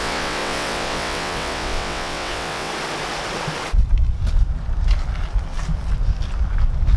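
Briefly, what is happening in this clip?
Small waterfall rushing.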